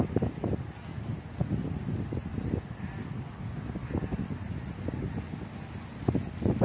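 Wind buffeting a phone's microphone: an uneven low rumble that rises and falls in gusts, with stronger gusts near the start and about six and a half seconds in.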